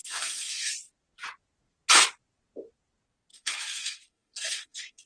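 A spoon scraping moist bread-cube stuffing out of a stainless steel mixing bowl: several short rustling scrapes, with one sharp clink of spoon on metal about two seconds in.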